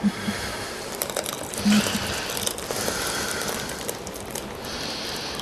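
A frying pan being scraped out into a glass bowl of gravy: irregular rasping scrapes and small clicks.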